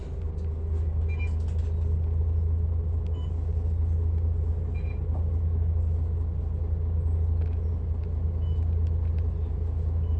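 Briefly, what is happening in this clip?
MAN NL323F diesel city bus running steadily under way: an even, deep engine and road hum that holds level throughout, with a few faint brief high clinks.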